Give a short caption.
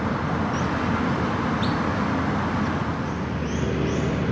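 Outdoor street ambience: a steady hum of traffic.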